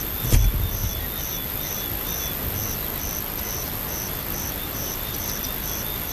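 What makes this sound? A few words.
insects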